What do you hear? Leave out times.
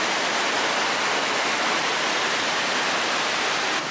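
Vickery Creek Falls.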